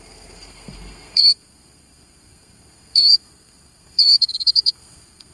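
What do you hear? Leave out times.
Killdeer calling.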